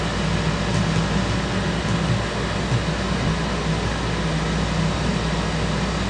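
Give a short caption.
Steady low mechanical hum of a running machine, even in level throughout.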